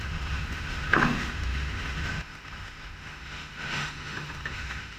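Shrimp sizzling in a thickening sauce in a frying pan while a wooden spatula stirs them, with one scrape about a second in. The sizzle drops to a faint hiss about halfway through.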